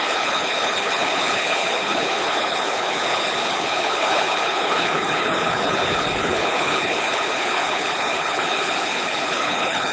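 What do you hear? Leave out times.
F-35B Lightning II jet engine running as the jet taxis, a loud steady whine with several held high tones.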